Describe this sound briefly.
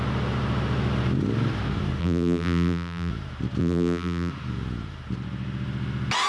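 Exhaust clips of two pickup trucks in turn, recorded low at the tailpipes: a 2020 Toyota Tundra TRD Pro and a 2020 Chevrolet Silverado 1500 Trail Boss. Each engine idles and is blipped a few times, with quick revs that rise and fall.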